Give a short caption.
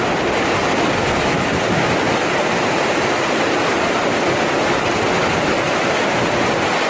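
Steam whistle of the wood-burning Eureka & Palisade No. 4 locomotive, a 4-4-0.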